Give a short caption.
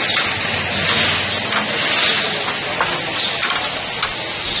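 Water running steadily.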